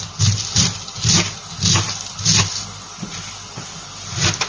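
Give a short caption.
Kitchen knife chopping white cabbage on a cutting board.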